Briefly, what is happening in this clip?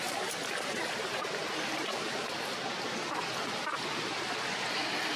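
Steady outdoor background hiss.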